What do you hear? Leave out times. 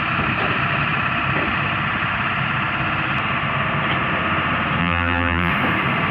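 Dump truck's diesel engine running steadily while its hydraulic hoist tips the body up, soil sliding out the back.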